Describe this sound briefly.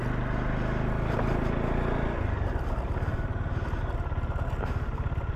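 Motorcycle engine running steadily while the bike is ridden, with road noise.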